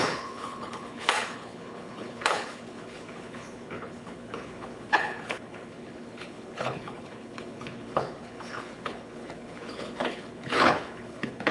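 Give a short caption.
Radiator fan blade and fan clutch being worked up through the engine bay by hand: scattered knocks, clunks and scrapes as they bump against surrounding parts.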